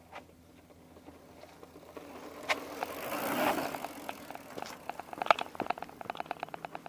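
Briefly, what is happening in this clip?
Mountain bike rolling down a dirt trail and passing close by.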